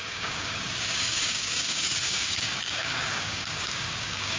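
Chalk drawn along a blackboard in a long stroke, a scratchy hiss lasting about a second and a half, followed by a few light ticks of the chalk against the board.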